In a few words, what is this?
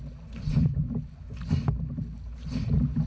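boat paddles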